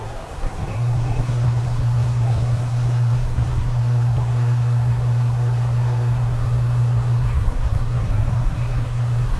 Juniper Island, ON, Canada - Juniper Island Porch
On the porch of the Juniper Island Store (before it opened for the summer season), looking out over Stony Lake, on a warm sunny day. Recorded with Line Audio OM1 omnidirectional microphones and a Zoom H5.
Peterborough County, Ontario, Canada